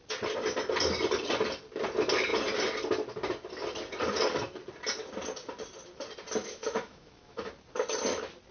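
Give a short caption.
Irregular clattering and rustling of small objects being handled.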